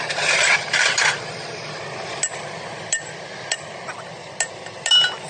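A hammer tapping on metal parts of a truck differential: five sharp, ringing strikes spread over about three seconds, after a second or so of rough metal handling noise at the start.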